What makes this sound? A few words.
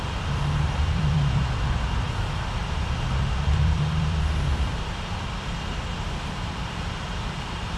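background rumble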